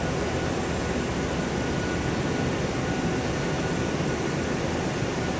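Steady industrial machinery hum with a faint high whine, constant throughout with no distinct strokes or clicks.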